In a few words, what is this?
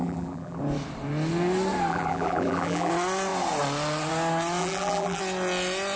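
drift car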